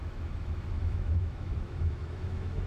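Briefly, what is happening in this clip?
Cabin noise inside a moving Jaguar I-Pace electric car: a steady low rumble of tyres and road.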